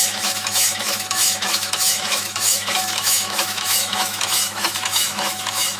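Homemade motor-driven power hacksaw, its blade pushed back and forth by a belt-driven crank wheel, sawing through a rusty steel bar in a vise: a rhythmic rasp of several strokes a second over a steady motor hum.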